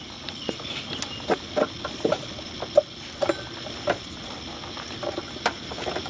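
Scattered irregular clicks and light knocks as the slackened old power steering belt is worked off the pump pulley by hand.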